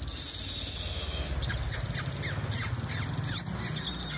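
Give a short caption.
Caged female sunbird calling in a rapid run of short, high chirps, each note falling quickly in pitch. A low steady hum runs underneath.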